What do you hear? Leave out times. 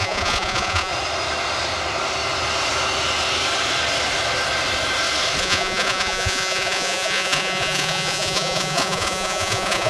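Twin jet engines of an Airbus A320-family airliner running loud and steady as it takes off.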